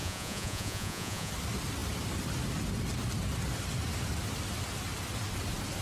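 Steady rain falling, with a low rumble that swells and fades around the middle. Hot water is poured from a kettle into glasses in the second half.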